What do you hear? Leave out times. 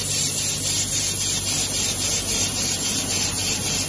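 Rotary rinsing, filling and capping machine for bottled water running steadily: a continuous hiss over a low hum.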